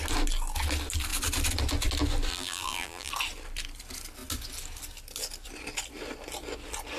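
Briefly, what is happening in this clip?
Close-miked biting and chewing of a ball of powdery ice.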